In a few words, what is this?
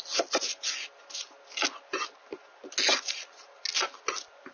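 knife chopping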